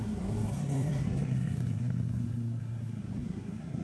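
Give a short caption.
Street traffic of motorbikes and cars driving past.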